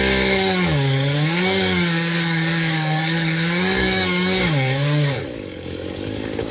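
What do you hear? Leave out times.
Two-stroke chainsaw cutting timber at high revs, its engine note sagging and recovering as the chain loads up in the cut.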